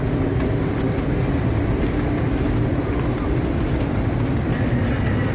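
Steady low rumble of city background noise with a faint engine-like hum running through it.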